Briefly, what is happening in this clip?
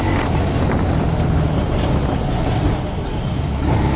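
Auto-rickshaw engine running steadily under load, heard loudly from inside the open cab, with street-traffic noise around it. Short high-pitched tones come and go several times over the engine.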